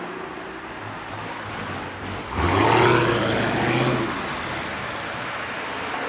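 Performance car's engine and exhaust running at low speed, then opening up sharply about two and a half seconds in as the car accelerates away. The sound is loud for about two seconds, then settles back to a steadier drone.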